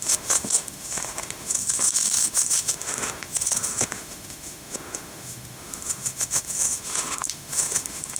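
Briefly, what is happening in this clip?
Tearing and crinkling of the seal being peeled off a new, unopened Copenhagen snuff can close to the microphone, in irregular bursts with small clicks and rattles.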